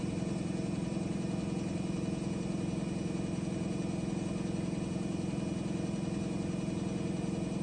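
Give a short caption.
Siemens Siwamat XS 1060 front-loading washing machine in a spin between rinses: a steady motor hum and whine.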